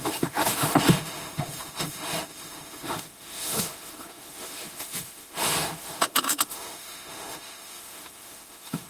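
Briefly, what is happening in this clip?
Scattered clicks and knocks of things being handled in a Mini Cooper's cabin.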